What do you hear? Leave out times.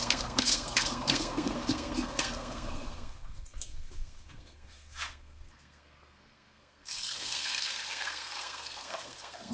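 Liquid pouring and splashing from a pot into a cloth-lined metal drum.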